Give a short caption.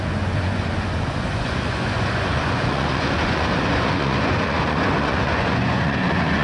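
Freight train hauled by an Rc electric locomotive passing over a level crossing.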